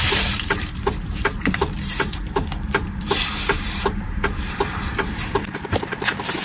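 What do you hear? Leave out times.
Close-up chewing, lip-smacking and finger-licking while eating roast chicken, as a run of small irregular wet clicks, with the plastic bag around the chicken crinkling.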